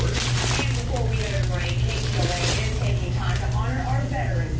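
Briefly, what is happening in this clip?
Indistinct speech throughout, over a steady low hum.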